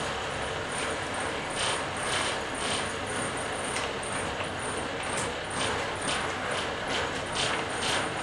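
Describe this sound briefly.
Dm7 diesel railcar idling while standing, a steady engine hum with a thin high whine, heard from the cab.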